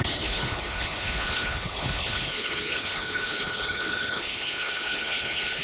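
Vacuum cleaner running steadily, a rushing hiss with a thin high whine, as its nozzle sucks up snack crumbs and jelly pieces from a leather car seat.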